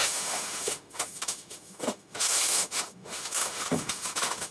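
A treadmill's side rail being pushed and slid out along its frame: a series of irregular scraping and rubbing noises, the loudest about two and a half seconds in.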